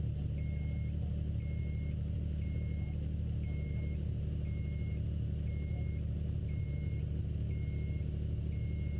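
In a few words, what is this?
car engine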